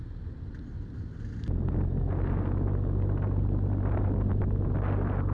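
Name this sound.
motorcycle engine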